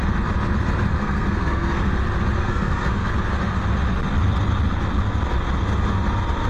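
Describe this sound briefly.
Racing kart engine heard from onboard, revving up and down as the kart accelerates and brakes through the corners of a lap, over a constant low rumble.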